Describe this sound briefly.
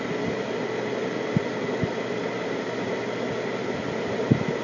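Steady machine-like background hum with a faint high whine, broken by a few short, soft low thumps.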